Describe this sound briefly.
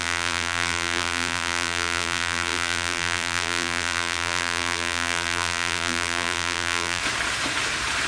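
Garden fountain jets spraying and splashing into a pond: a steady, even rush of falling water.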